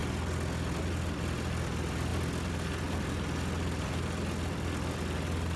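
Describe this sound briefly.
Small engine of a ride-on miniature tractor train running steadily as it pulls the cars, a constant low drone.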